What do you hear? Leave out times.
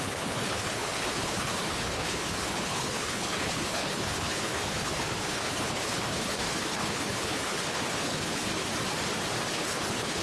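Small waterfall cascading over stepped rocks into shallow pools: a steady, hissing rush of falling and splashing water.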